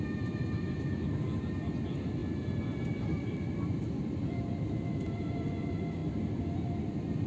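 Steady low rumble of engine and airflow noise heard inside the cabin of an Airbus A320-family airliner descending on approach, with a faint high engine whine above it.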